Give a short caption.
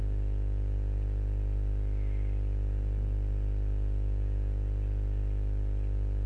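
Steady electrical hum with a buzzy stack of overtones, unchanging throughout, as from mains hum picked up in the recording chain.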